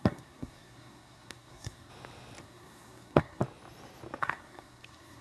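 Scattered sharp clicks and taps from a hand tool and wire being handled while the outer sheathing of a two-conductor 14-gauge power wire is stripped back, with a quick cluster of clicks about three-quarters of the way through.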